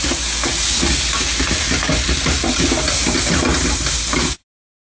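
Wooden spoon stirring and scraping a sizzling stuffing mixture of browned onions and meat in a frying pan, a steady sizzle with quick scraping strokes. The sound cuts off abruptly near the end.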